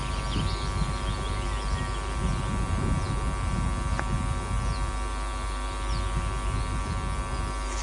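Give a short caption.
Steady electrical hum and buzz from the nest camera's audio feed, over a low uneven rumble.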